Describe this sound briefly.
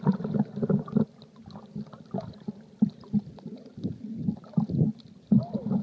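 Water sloshing and gurgling against an iPhone's sealed waterproof case held underwater, heard muffled from inside the case as irregular low thumps and swishes.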